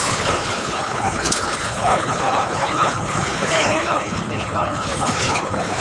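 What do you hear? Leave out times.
Busy street noise: people talking in the background over a steady traffic hum.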